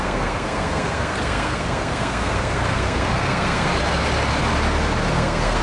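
Steady low rumbling background noise with a hiss over it, slowly growing a little louder, with no distinct events in it.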